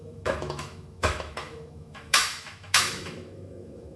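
Four sharp knocks, the last two the loudest, each ringing briefly.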